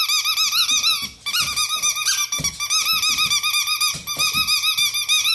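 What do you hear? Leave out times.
Green rubber chicken squeak toy being squeezed over and over, giving a loud, near-continuous wavering squeal at a steady pitch with a few short breaks. Soft low thumps from a jumping dog sound underneath.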